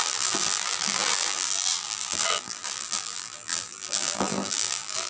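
Aluminium foil crinkling and rustling as hands crimp it down around the rim of a cake pan, loudest at the start, then in irregular bursts of crackle.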